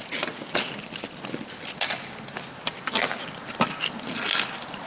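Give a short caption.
Hockey stick blade tapping and clacking against pucks on ice during stickhandling: irregular sharp clicks.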